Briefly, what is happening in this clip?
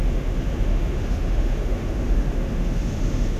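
Steady car noise heard from inside the cabin while driving at road speed: a low rumble of tyres and engine with a faint engine hum.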